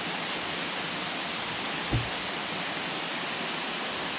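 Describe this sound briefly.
Waterfall cascading over rock into pools: a steady rushing of falling water.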